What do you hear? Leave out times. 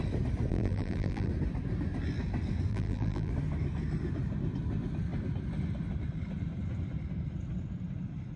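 Freight train cars rolling past close by.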